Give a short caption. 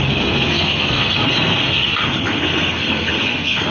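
A big flock of young chicks peeping continuously, many high-pitched chirps blending into one dense chorus.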